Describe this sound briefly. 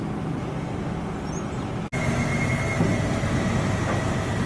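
Heavy loaded logging trucks running past with diesel engines working and tyres rumbling, and faint high whines that fall slowly in pitch, typical of brakes squealing.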